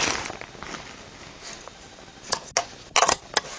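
A cat toy's fabric cover and plastic parts being handled and fitted together: a short rustle at the start, then a handful of sharp clicks, several in quick succession a little past the middle.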